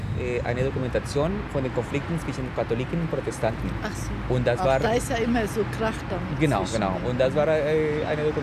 Wollankstraße, Soldiner Kiez, Wedding, Berlin, Deutschland - Wollankstraße 63, Berlin - Speaking to local residents
Im Gespräch mit zwei Anwohnerinnen.
10 November 2012, 11:38